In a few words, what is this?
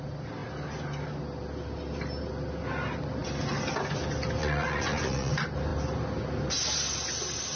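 factory machinery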